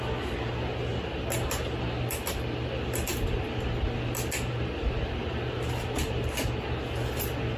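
1981 FASCO Parlourfan ceiling fan running with a steady low motor hum, while its light-kit pull-chain switch is clicked repeatedly, mostly in quick double clicks, turning the lights on and off.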